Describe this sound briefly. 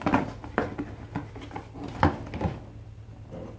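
Paper shopping bag and the tissue inside it being handled and rummaged through: rustling and crinkling paper with sharp clicks and knocks.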